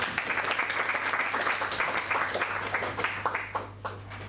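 Audience applauding at the end of a talk, the clapping dying away about four seconds in.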